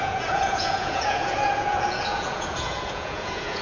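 Live basketball game sound on an indoor court: the ball bouncing on the hardwood floor, with voices from the players and the crowd echoing in the arena.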